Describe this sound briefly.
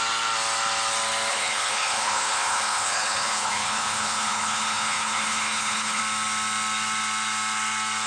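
Frontier OS27 bandsaw sawmill's small gas engine running steadily under load as the band blade cuts through a white pine cant.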